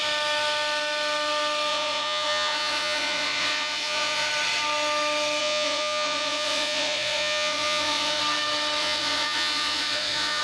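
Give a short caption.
CNC router spindle whining steadily as its cutter carves a relief pattern into a wooden board, over a rasping cutting noise.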